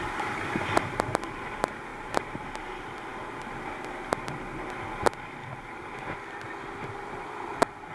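Thundercat inflatable boat's outboard engine running at low speed under steady water and spray noise, with about eight sharp knocks as waves and spray hit the boat.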